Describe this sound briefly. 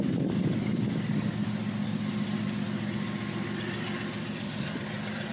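Diesel engine running with a steady low hum that fades gradually.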